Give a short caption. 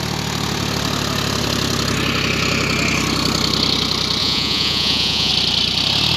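John Deere 5039D tractor's three-cylinder diesel engine running hard under load in loose soil.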